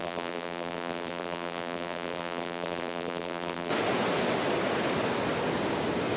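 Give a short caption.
Steady rushing of flowing river water, an even noise that does not change.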